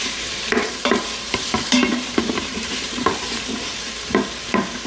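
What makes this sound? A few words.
stirring spoon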